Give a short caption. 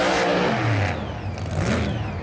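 Drag racing car engines running loud near the starting line, the revs rising and falling several times.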